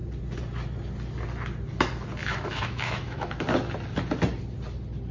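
Nitrile exam gloves being pulled onto the hands: a run of crinkling, stretching and snapping sounds starting about one and a half seconds in, over a low steady hum.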